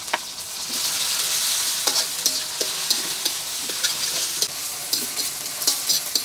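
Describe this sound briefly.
Ingredients frying and sizzling in hot oil in a steel wok as they are stirred, with a metal slotted spatula scraping and clicking against the pan.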